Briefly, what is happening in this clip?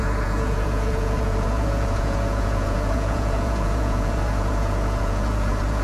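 Kartar combine harvester running steadily while its unloading auger pours threshed paddy into a trailer: a constant low engine hum with a few steady whining tones above it.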